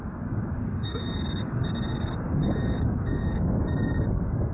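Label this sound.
pinpointer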